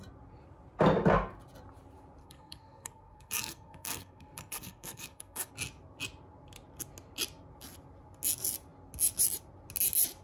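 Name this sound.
file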